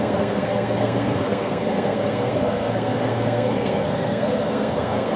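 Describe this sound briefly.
A steady mechanical hum from a running motor or fan, unchanging throughout, with a couple of faint light clicks.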